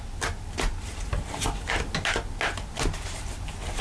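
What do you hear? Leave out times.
A tarot deck being shuffled by hand.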